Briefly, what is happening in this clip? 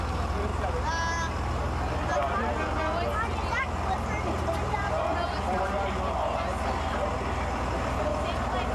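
A bus engine running low and steady as the bus passes at parade pace, under the scattered chatter of bystanders.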